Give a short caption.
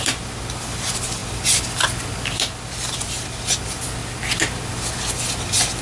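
Thick coated game cards being counted off a stack by hand.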